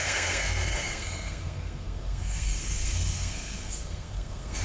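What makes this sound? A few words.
breathing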